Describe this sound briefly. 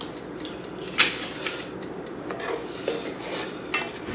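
Kitchen handling sounds.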